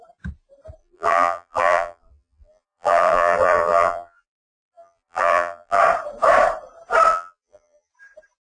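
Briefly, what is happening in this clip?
A dog barking repeatedly in short runs of barks with pauses between them.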